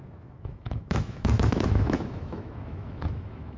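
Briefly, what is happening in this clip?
Fireworks display.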